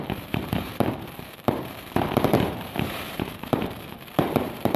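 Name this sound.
fireworks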